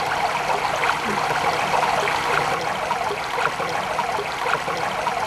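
Steady running water, like a small stream, with faint gurgles and drips scattered through it.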